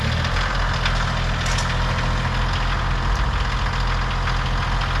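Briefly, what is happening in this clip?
Diesel engine of a Kioti compact tractor running as it moves and works its front loader, with a steady low engine hum throughout.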